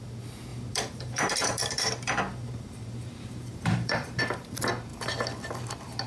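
Trading cards being slid into plastic card sleeves and handled. There are two clusters of light clicks and scrapes, about half a second in and again around three and a half seconds in, over a faint steady low hum.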